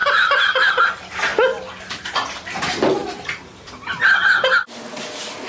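Bath water splashing and sloshing in a filled bathtub as a cat thrashes in it, mixed with a small child's high-pitched squeals. The sound breaks off abruptly near the end to a faint steady room noise.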